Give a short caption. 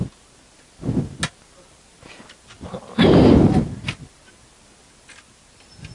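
Objects being handled and moved about on a workbench: three short scraping, rustling bursts.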